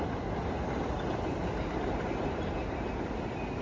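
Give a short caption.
A New York City 1 train of R62A subway cars running past on the elevated steel structure.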